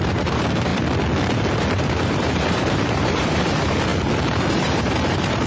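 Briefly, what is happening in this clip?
Steady loud rumble and rush of two trains running at speed on parallel tracks, heard from aboard one of them, with wind buffeting the microphone.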